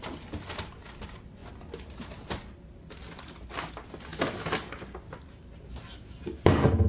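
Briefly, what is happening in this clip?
Tins and food packets being handled and moved on a kitchen cupboard shelf: many small clicks and knocks with packaging rustling.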